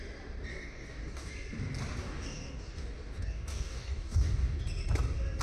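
Badminton rally: a string of sharp racket hits on the shuttlecock, with heavy footfalls and short shoe squeaks on the court floor.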